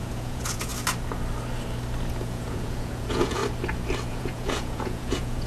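A person bites into a crisp Sociables cracker spread with cream-cheese ball with a sharp crunch about a second in. Quieter crunches of chewing follow in the second half.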